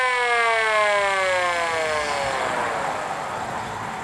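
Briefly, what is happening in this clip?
Federal Signal Model A electromechanical siren sounding one steady, high single tone.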